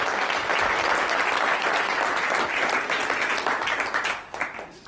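An audience applauding, starting suddenly and dying away near the end.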